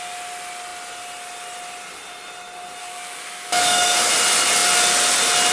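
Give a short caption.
Alfawise AR182BLDC cordless stick vacuum running over carpet with a steady high motor whine and rushing suction.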